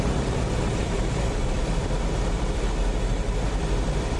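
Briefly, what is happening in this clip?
Steady engine and road rumble of a moving car, heard from inside the cabin, with a heavy low end and no sudden events.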